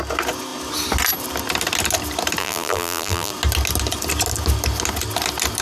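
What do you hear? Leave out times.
Metallic clinks and rattles of steel ball bearings and drill parts being handled and turned by hand. The clicks are irregular.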